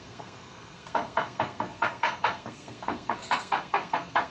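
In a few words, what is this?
clacking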